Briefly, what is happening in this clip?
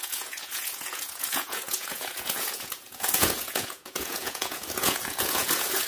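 Plastic packaging being crinkled and pulled off by hand during unwrapping: a steady run of crackles and sharp ticks.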